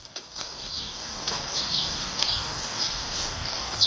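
Footsteps crunching along a gravel and grass path, roughly two steps a second, over a steady hiss.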